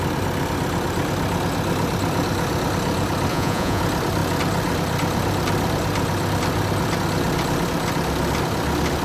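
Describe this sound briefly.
Diesel engine of a JCB backhoe loader running steadily at an even speed.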